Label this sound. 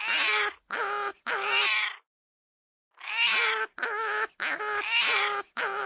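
animal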